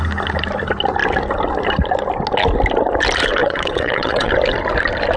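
Underwater sound on a spearfishing dive: a steady wash of moving water with many short clicks and crackles scattered through it.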